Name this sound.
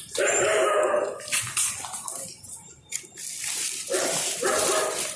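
dog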